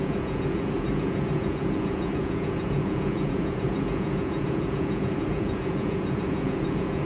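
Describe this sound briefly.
Laser engraving machine running: a steady mechanical whir with a constant low hum and no pauses.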